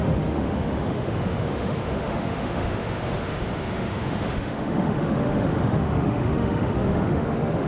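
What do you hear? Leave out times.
A fast-flowing rocky river rushing steadily over its rapids.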